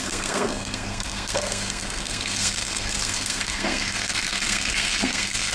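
Marinated chicken pieces frying in oil with a little added water in a pan, sizzling, while a metal spoon stirs them. The sizzle grows louder about halfway through, with small clicks from the spoon.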